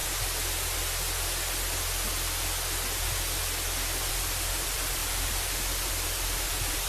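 Loud, steady static hiss with a low hum underneath, unchanging throughout.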